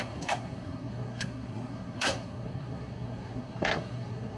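Sharp clicks and knocks of a Macintosh 512K logic board being levered with a screwdriver and pushed into its metal chassis: four distinct clicks spread over about four seconds, with a fainter one between them.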